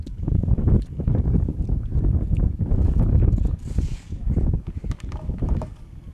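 Wind buffeting the camera microphone in uneven low rumbles, with a few light handling knocks as the camera is turned, and a short hiss about four seconds in.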